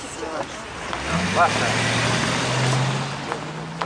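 A car's engine pulling away: a low steady hum comes in about a second in, rises a little and swells, then eases off near the end, with faint voices in the background.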